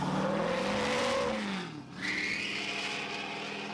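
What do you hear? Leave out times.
Lifted Chevrolet Silverado pickup doing a burnout: the engine revs hard.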